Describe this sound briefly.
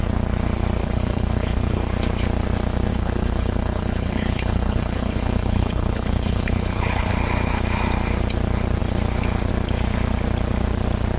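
Steady low hum with a constant thin high whine, and a few faint splashes and drips from a kayak paddle dipping in the water.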